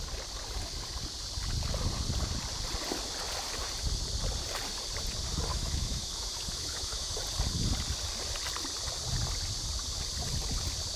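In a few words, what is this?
wading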